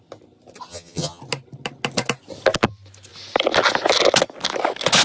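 Handling noise on a phone's microphone: a run of separate clicks and taps, then dense rubbing and scraping from about three seconds in as a hand grips and covers the phone.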